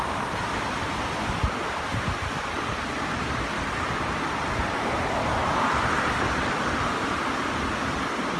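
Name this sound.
river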